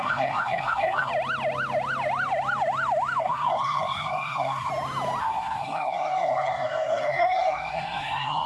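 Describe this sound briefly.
Several fire engine sirens sound at once on emergency signals.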